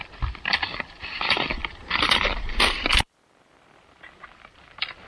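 Touring skis with climbing skins sliding and crunching over snow in irregular strokes while skinning uphill. The sound cuts off abruptly just before three seconds in, and fainter crunching follows.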